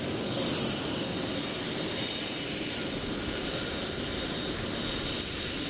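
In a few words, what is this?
aircraft engine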